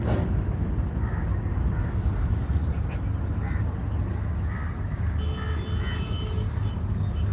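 Crows cawing several times in short, harsh calls over a steady low background rumble.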